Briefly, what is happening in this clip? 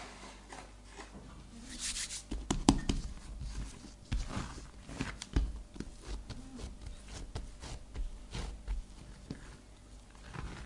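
Risen bread dough being taken out of a glass bowl and pressed and folded by hand on a silicone mat to knock the air out of it: soft handling noises and scattered thumps.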